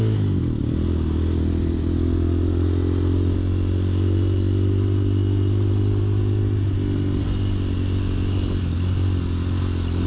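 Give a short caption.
Hawk 250 dual-sport motorcycle's single-cylinder four-stroke engine pulling away and running under way, heard from the rider's seat.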